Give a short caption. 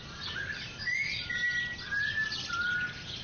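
Small songbirds chirping and singing.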